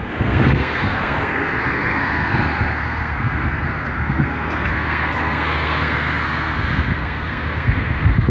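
Road traffic: a steady noise of passing cars that swells and eases over several seconds, with wind rumbling on the microphone.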